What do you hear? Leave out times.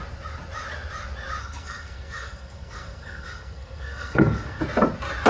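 Pine boards knocking and clattering against a wooden cabinet frame as they are set into place by hand: a string of sharp wooden knocks at irregular intervals, two of them louder than the rest. Crows caw in the background.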